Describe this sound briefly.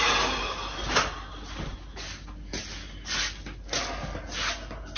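Short scuffing and rubbing noises.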